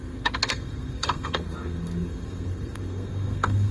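Light metal clicks and taps of an L-shaped Allen key being turned in a roof crossbar's mounting screw: a quick run of clicks about half a second in, then a few single clicks, over a low background hum.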